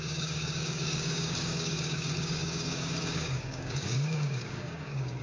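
Lamborghini Gallardo GT3 race car's V10 idling steadily, with one short throttle blip about three and a half seconds in that rises and falls back to idle.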